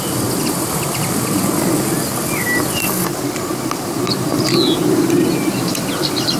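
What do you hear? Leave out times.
Skylark singing faintly at a distance: scattered high chirps.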